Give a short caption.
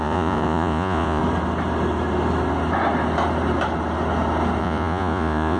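Hydraulic excavator's diesel engine running steadily under load while its bucket digs in wet mud.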